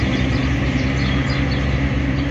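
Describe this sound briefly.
A motor vehicle passing.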